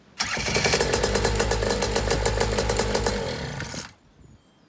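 Two-stroke paramotor engine started on its electric starter and running cold, lumpy and four-stroking with an irregular beat, because the carburettor and engine are still cold. It catches almost at once and runs for about three and a half seconds, then stops abruptly.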